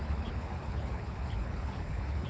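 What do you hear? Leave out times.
New Flyer XD60 articulated bus's diesel engine idling at a stop, a steady low rumble.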